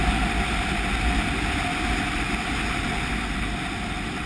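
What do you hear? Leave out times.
KTM 990 Adventure's V-twin engine running steadily while riding, with wind and road noise over it.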